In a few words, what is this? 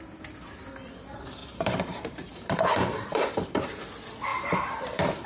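stirring pot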